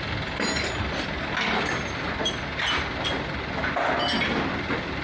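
Scattered metallic clanks and knocks, about five in a few seconds, some with a brief ringing tone, over a steady low rumble.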